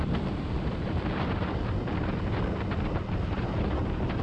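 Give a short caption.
Motorcycle engine running steadily at cruising speed, under heavy wind noise on the microphone.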